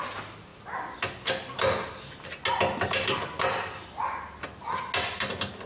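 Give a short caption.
A socket wrench on an extension tightening the lower engine mount's bolts: a run of irregular, sharp metallic clicks and clanks.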